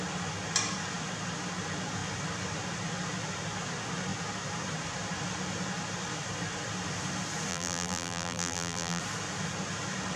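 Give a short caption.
Scallops sizzling in hot fat in a nonstick frying pan, a steady hiss.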